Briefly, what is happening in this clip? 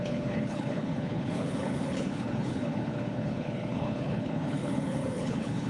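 Steady, loud machinery noise with a wavering hum and a few faint clicks, from a ram-type forging machine running while glowing steel is worked under its ball-shaped die.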